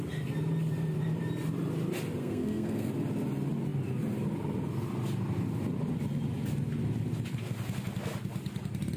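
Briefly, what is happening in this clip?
Motorcycle engine running close by, its pitch rising and falling with the throttle.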